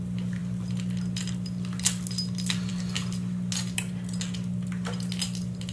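Scattered light clicks, taps and clinks of small glass and hard objects being handled and set down, over a steady low hum.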